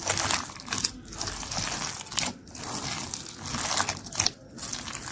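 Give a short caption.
A hand squeezing and mixing soaked flattened rice (chira) with mashed ripe bananas in a stainless-steel bowl.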